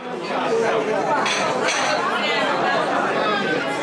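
Crowd chatter: many people talking at once in a large room, with no single voice standing out. It fades in quickly at the start.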